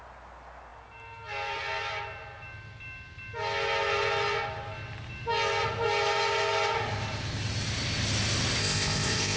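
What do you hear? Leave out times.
Amtrak passenger train's locomotive horn sounding the grade-crossing pattern (long, long, short, long).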